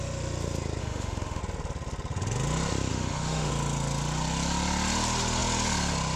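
Royal Enfield Classic 350's single-cylinder engine running under load. It revs up about two seconds in and is held high, its pitch wavering, as the bike struggles through thick mud.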